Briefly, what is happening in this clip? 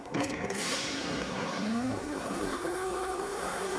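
Two Vosco 1600 W bar blenders run one after the other.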